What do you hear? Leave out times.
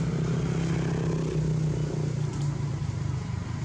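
An engine running steadily, a low, even hum that barely changes in pitch.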